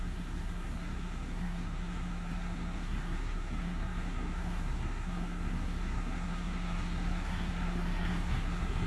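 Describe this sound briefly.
Komatsu GD655 motor grader's diesel engine running steadily while it grades soil.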